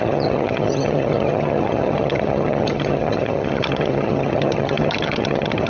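Salsa El Mariachi Ti mountain bike rolling along a dirt singletrack: a steady low rush from the tyres and passing air, with scattered sharp clicks and rattles from the bike over bumps.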